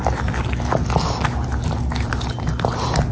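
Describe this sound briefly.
Boston Terrier gnawing a dried lamb ear chew with the fur on: irregular soft crunches and clicks of teeth biting into the chew, over a faint low hum.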